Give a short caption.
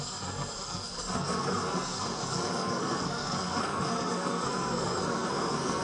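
Two handheld gas torches burning with a steady hiss as they blast flame into a crucible, heating scrap aluminium cans toward melting.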